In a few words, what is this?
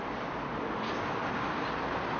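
traffic noise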